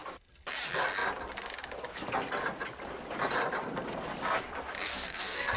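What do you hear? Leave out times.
Fishing reel clicking and ratcheting as a halibut is pumped up and line is wound in, over wind rushing on the microphone.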